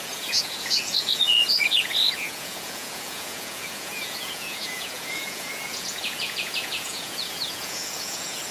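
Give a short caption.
Mountain stream rushing over rocks in a steady rush of water.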